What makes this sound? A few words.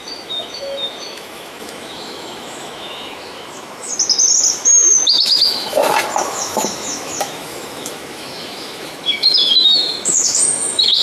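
songbird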